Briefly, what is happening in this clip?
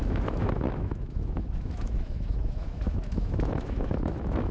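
Wind buffeting the action-camera microphone at riding speed, over the constant rattling and clattering of a Santa Cruz Bronson mountain bike descending a rough trail.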